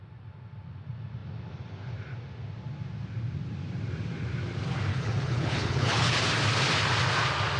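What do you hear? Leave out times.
Large jet airliner taking off and passing by.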